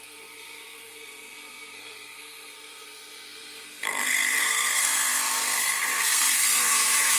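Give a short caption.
Bench grinder motor running steadily.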